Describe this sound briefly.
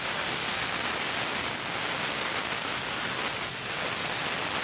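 Gravity-feed compressed-air spray gun spraying automotive paint onto a car panel.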